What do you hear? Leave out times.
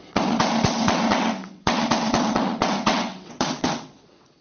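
A small mallet taps rapidly on a red massage tool pressed into the hip, in quick runs of strikes with a low ringing under them.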